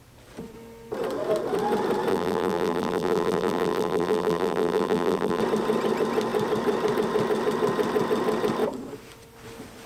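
Bernina 7-series sewing machine with a walking foot stitching through a wool-batted quilt at a fast, even rate, starting about a second in and stopping near the end, with a light squeak from the walking foot.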